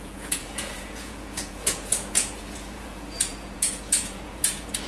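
Heavy steel snowplow tyre chain clinking in about a dozen sharp, irregular clicks as its links are handled and fitted onto the tyre.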